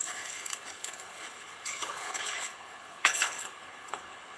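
Metal ladle stirring jaggery and water in a stainless steel pot, swishing the liquid and scraping and clinking against the pan, with one sharp clink about three seconds in.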